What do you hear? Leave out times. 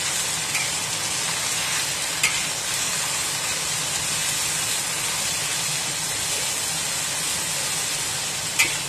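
Water spinach sizzling in hot oil in a wok as it is stir-fried with a metal spatula. Sharp clicks of the spatula against the wok stand out a few times.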